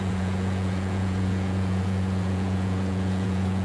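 Steady low mechanical hum with a constant drone and a faint hiss, unchanging in level and pitch.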